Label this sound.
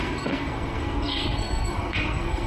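bird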